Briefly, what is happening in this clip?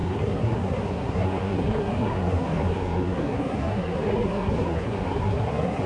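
Escalator running, a steady low mechanical rumble.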